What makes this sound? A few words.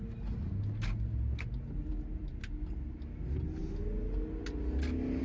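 car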